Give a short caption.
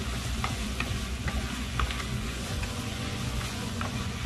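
Food sizzling as it stir-fries in a hot pan, with a steady hiss. Now and then there is a sharp click or scrape of the spatula against the pan.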